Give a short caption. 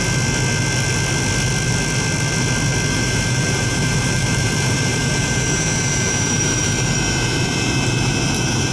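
Small electric liquid-circulation pump running steadily, pushing water through tubing into an ultrasonic bath: a continuous mechanical drone with a hiss and a thin steady high tone.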